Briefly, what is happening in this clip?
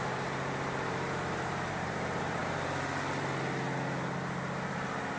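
Steady loud drone of diesel engines and machinery running in a ship's engine room.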